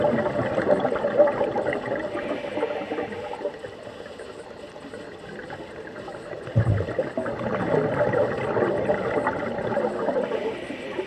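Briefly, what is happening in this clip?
Scuba diver's regulator breathing underwater.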